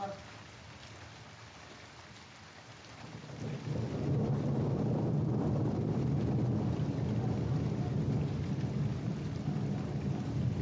London, UK - Thunderstorm, 22nd July at 23:00